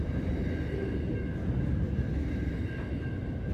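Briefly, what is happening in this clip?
Double-stacked container freight wagons rolling past at speed: a steady, loud rumble of steel wheels on rail, with a constant high-pitched ringing tone over it.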